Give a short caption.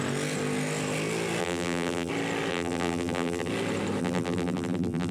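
Quad bike (ATV) engine revving hard as it churns through deep mud, its pitch rising and falling.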